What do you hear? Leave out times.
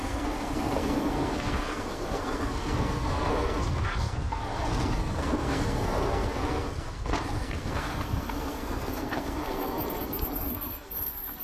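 Mountain bike ride down a dirt trail.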